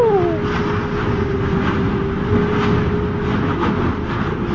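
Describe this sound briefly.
Lava fissure eruption, a steady jet-like roar of the fountaining vent with constant crackling and popping of spatter.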